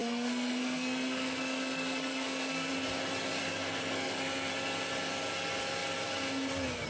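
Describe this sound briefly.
NutriBullet blender motor grinding oven-dried stinging nettle leaves into powder.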